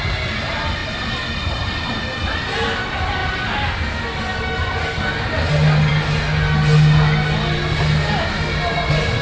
Daren St., Tamsui Dist., New Taipei City - walking in the Street
Traditional temple festivals, Firecrackers
New Taipei City, Taiwan